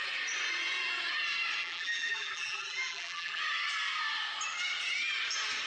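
Many voices shouting and cheering over a basketball game in a gym, with the ball bouncing on the court floor.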